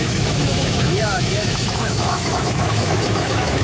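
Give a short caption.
High-pressure gas wok burner burning with a loud, steady rush under voices of people around the stall.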